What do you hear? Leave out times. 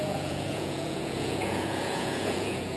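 Radio-controlled race trucks running laps on an indoor dirt track, with a steady mixed running noise in a large hall.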